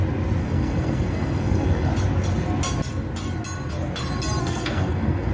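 Metal spatula clacking and scraping on a steel teppanyaki griddle, a quick run of strikes from about one and a half to four and a half seconds in, over a steady low hum.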